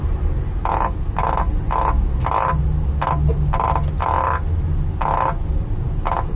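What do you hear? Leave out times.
Male frog 'purring'.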